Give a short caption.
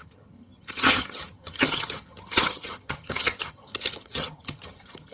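Slime being squeezed and pressed by hand, giving runs of sharp pops and crackles.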